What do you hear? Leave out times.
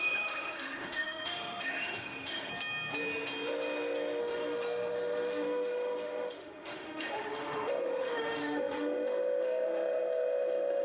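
Steam locomotive running with regular exhaust chuffs.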